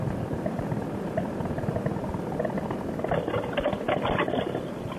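Paramotor trike's wheels touching down and rolling over a bumpy grass field: a run of rattling knocks from about three seconds in over a steady crackling rush of wind.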